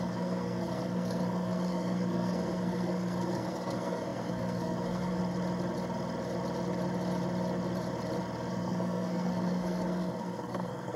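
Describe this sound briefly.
Shop-built mini mill with a TAIG lathe headstock running under load as a four-flute 3/8-inch end mill cuts into a block of aluminium.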